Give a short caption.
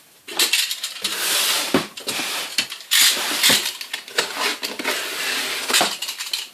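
Cardboard shipping boxes being handled and opened: flaps folded and slapped, boxes shoved across a table, and the packing tape pulled off a sealed box, making a run of irregular knocks, scrapes and rustles.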